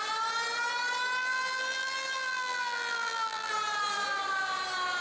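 Koshien Stadium's big motor siren wailing: its pitch climbs, peaks about two seconds in, then slowly sinks.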